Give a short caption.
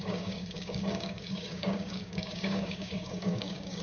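Water running and splashing steadily, as from a tap into a basin during washing up.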